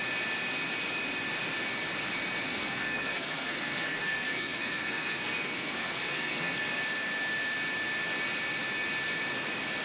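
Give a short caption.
Lockheed F-104 Starfighter's J79 turbojet running steadily on the ground: a loud, constant jet rush with several steady high-pitched turbine whine tones over it.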